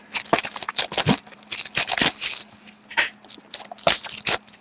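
A 2013-14 Select hockey card pack being torn open by hand: its wrapper crinkles and crackles in a string of irregular rustles, with a louder crackle about four seconds in.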